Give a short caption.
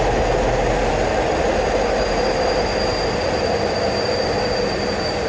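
Diesel-hauled passenger train running past on an elevated viaduct.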